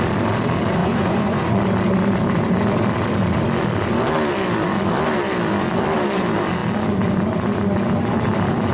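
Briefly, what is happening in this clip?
Drag-racing motorcycle engines running loudly and continuously.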